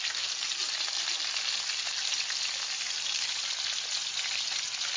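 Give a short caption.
Pieces of water snake frying in hot oil in a wok.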